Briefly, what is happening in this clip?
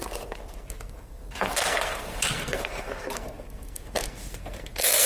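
Scattered clicks and small plastic knocks as ignition wires and distributor caps are pulled off a BMW M70 V12 engine.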